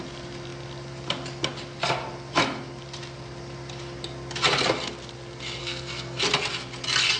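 Cement-caked metal mixing-paddle assembly being twisted and pulled out of a continuous mixer's mix chamber: a series of short scrapes and knocks of metal against the chamber, with a longer scrape about four and a half seconds in and a cluster of scrapes near the end, over a steady low hum.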